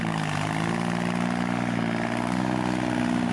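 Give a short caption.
Kubota L3608 tractor's diesel engine through a loud aftermarket exhaust, working under load. Its revs dip and recover again and again as it pushes soil.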